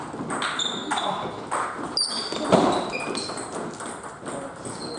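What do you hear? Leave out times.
Celluloid-style table tennis ball being struck by rubber-faced bats and bouncing on the table in a rally, a quick series of sharp clicks. Short high squeaks, typical of sports shoes on the hall floor, come in between, along with two louder knocks.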